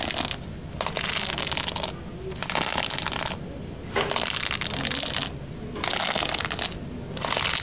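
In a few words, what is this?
vinyl records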